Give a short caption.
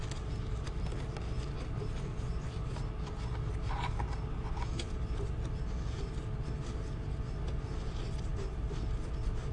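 Strips of watercolor paper rustling and scraping as they are woven over and under each other and slid into place by hand, with scattered light taps. A steady low hum runs underneath.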